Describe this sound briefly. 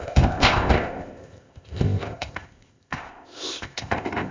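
Books being shifted and set down inside a plastic storage tote.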